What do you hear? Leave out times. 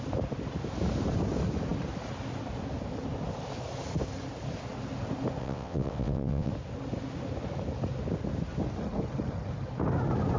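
Wind buffeting the microphone over the steady hum of a boat engine and waves slapping against the hull as the boat runs through choppy sea.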